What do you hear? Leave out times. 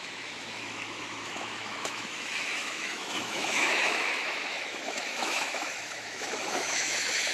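A big rig driving through deep floodwater.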